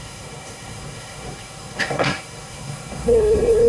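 Cordless telephone handset: two sharp clicks about one and a half seconds in as a button is pressed, then a steady dial tone for about a second near the end, the line opened to call back.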